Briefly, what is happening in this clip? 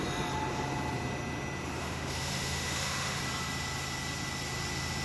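R68A subway train rolling into the station and braking to a stop.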